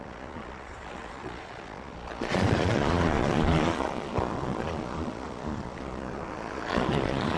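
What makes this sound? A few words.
ocean waves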